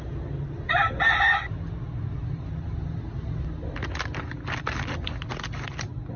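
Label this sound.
rooster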